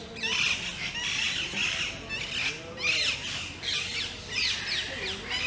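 A flock of birds squawking and chattering in rapid, overlapping bursts of short, high calls.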